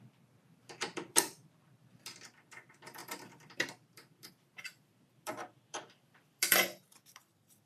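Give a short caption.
Irregular metallic clicks and clinks of parts being handled as a 6-inch grinding wheel is fitted onto a table saw arbor and secured with a flange and nut.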